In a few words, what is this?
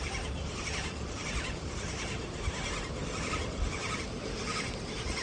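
animal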